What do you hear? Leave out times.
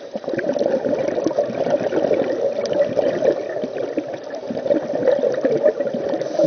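Scuba diver's breathing heard underwater.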